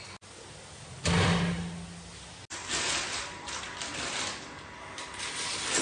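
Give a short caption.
Wooden board handling noises: a short scrape or knock.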